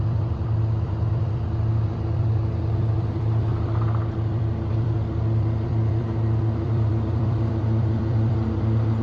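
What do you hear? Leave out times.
Self-propelled grape harvester's diesel engine running steadily as the machine works along a vine row. It gets gradually louder as it draws nearer.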